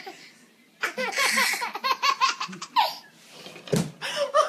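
A toddler's belly laughter in quick repeated bursts, starting about a second in and picking up again near the end, with a single sharp knock just before it resumes.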